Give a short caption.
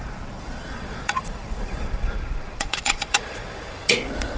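Metal grill tongs clicking against a kettle grill's steel grate as meat-wrapped stuffed peppers are set down on it: a handful of sharp, light metallic clicks.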